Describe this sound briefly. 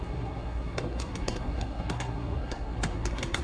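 Popcorn kernels popping in a covered pot with a glass lid.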